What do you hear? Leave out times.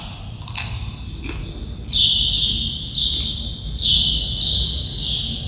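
A bird chirping over and over in quick runs of two to four short high notes, with barely a break.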